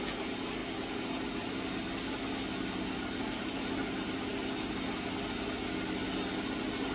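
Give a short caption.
Rotary die grinder spinning a carbide porting burr against the cast aluminium port walls of an RB26 cylinder head.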